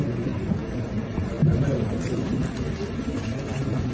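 Loud, steady babble of many voices and low room rumble in a crowded room, with no single voice standing out.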